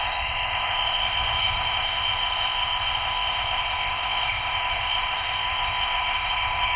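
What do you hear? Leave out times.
H0-scale model electric locomotive's sound decoder playing through its small speaker.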